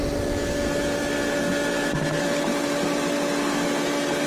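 Steady hum of a pool pump motor running, with one sharp click about two seconds in.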